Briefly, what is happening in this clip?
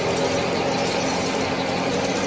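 Small motor driving a miniature wheat thresher, running steadily with a whine.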